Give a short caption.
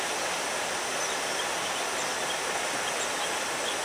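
Steady outdoor wetland background hiss with a faint high steady whine, dotted with scattered short chirps and ticks.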